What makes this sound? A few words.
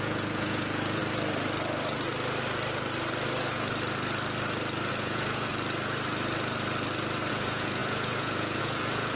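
lawnmower engine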